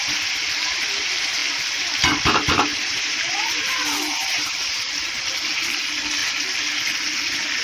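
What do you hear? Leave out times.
Chicken and potato curry sizzling steadily in oil in a kadai while the masala is dry-fried, the meat's juices cooked off and the oil separating.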